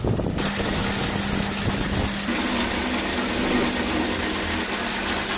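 Brief clatter of hands on a metal lathe's change gears, then, about half a second in, the lathe running with a steady hum as it turns a steel e-rickshaw shaft. A second, higher steady tone joins about two seconds in.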